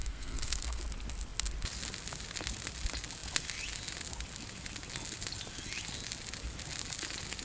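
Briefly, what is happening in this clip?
Small wood campfire crackling, with sharp pops scattered throughout.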